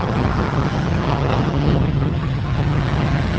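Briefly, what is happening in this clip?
JPK 1080 racing sailboat's hull rushing through the water at speed under spinnaker, spray hissing past, with heavy wind buffeting on the microphone.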